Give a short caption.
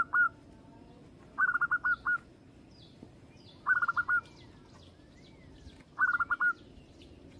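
Zebra dove (local Indonesian perkutut) cooing.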